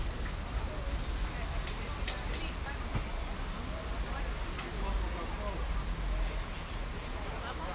Sao Paulo, Praca da Liberdade